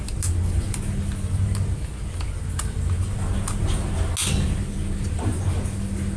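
Scattered light clicks and taps of an action camera in its case being handled and fitted onto a scope camera mount, with one sharper click about four seconds in.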